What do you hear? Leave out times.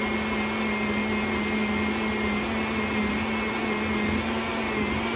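Countertop blender motor running steadily, pureeing frozen fruit and yogurt into a thick frozen yogurt.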